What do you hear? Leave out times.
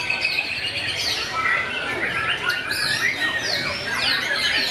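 Several caged white-rumped shamas singing at once in competition, a dense, unbroken tangle of rapid sweeping whistles and chirps.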